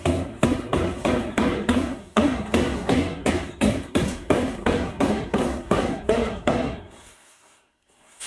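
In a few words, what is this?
hammer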